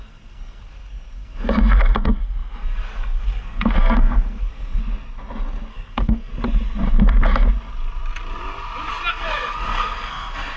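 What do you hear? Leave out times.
Off-road motorcycle engines running in the distance over a steady low rumble.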